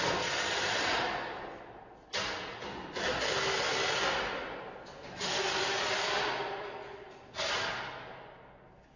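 Power-tool work on a steel-tube frame: about five bursts of noise, each cutting in suddenly, running about a second and fading away over the next second or two.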